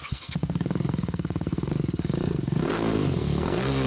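TVS Apache RTR 310's single-cylinder engine starting about half a second in and idling with rapid firing pulses through an R9 aftermarket slip-on exhaust, then blipped twice near the end.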